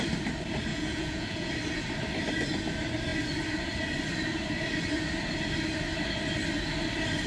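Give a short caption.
Empty coal wagons of an Aurizon push-pull coal train rolling past, their wheels running on the rails in a continuous, steady noise with several steady high ringing tones over it.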